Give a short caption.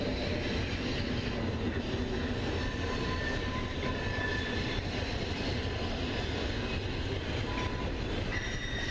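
Double-stack intermodal freight cars rolling steadily past.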